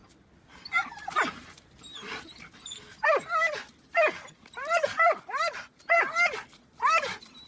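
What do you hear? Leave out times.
Belgian Malinois-type dog barking excitedly in play.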